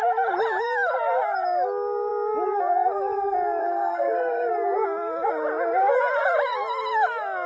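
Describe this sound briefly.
Several wolves howling together in chorus: long, overlapping howls at different pitches, each gliding up and down.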